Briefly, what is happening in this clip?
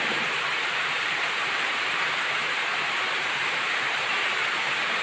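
Heavy rain falling without a break, a loud, even hiss.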